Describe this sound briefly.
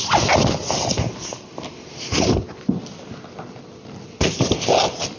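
Tent fabric rustling and scraping as the hard-shell rooftop tent is folded down and the fabric pushed in under its shell, in several short bursts with quiet gaps between.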